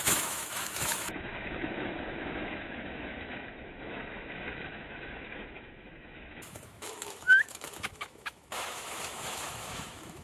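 Plastic ping-pong balls rustling and clicking against each other as puppies bound through a pit of them. About seven and a half seconds in there is one short, high, rising squeak, the loudest sound here.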